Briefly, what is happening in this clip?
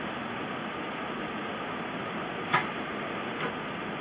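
Steady hum of an old forklift running some distance away.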